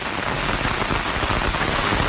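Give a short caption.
Industrial ultrasonic cleaning tank running: a loud, steady hiss from the agitated cleaning liquid, typical of ultrasonic cavitation.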